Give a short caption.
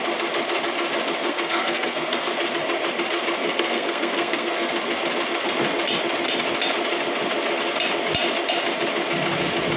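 Metal lathe running steadily with a constant hum.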